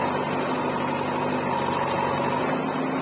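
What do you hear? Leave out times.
Diesel engines of a tractor and a JCB 3DX backhoe loader running together in a steady drone, the engine note shifting slightly a couple of times.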